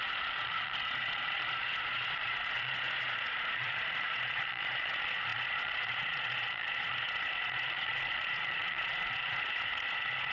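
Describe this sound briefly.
Small electric gear motors turning a row of rotisserie spits, running with a steady mechanical whine made of several high tones over a low hum.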